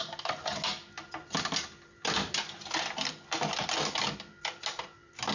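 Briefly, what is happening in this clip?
Hands handling an LCD TV's power-supply board and its plug-in wire connectors: irregular clicks and light plastic knocks.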